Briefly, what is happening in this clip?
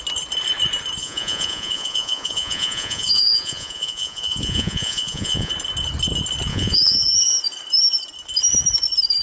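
Fat bike riding over a dirt forest trail behind harnessed dogs: continuous jingling and rattling.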